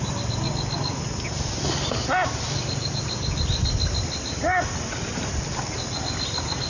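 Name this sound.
animal call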